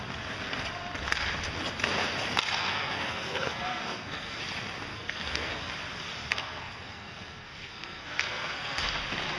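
Ice hockey play in a rink: a steady hiss of skates on the ice with a few sharp clicks of sticks and puck, and a brief shout about three and a half seconds in.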